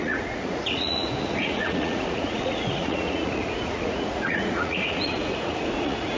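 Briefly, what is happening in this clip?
Many small birds chirping and calling over a steady rush of flowing river water, all faint.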